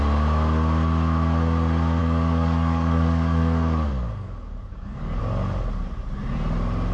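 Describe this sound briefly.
Airboat engine and propeller running under way. The engine note climbs and holds high.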